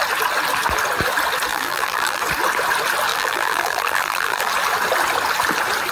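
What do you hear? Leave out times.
Shallow creek water running and rippling steadily over gravel, with scattered small clicks and drips.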